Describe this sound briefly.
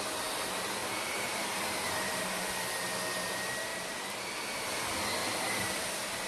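Shark upright vacuum cleaner running on carpet, a steady motor whine whose pitch wavers slightly as it is pushed back and forth.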